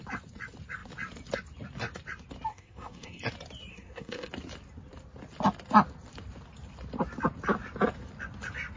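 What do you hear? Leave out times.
A flock of Indian Runner ducks quacking.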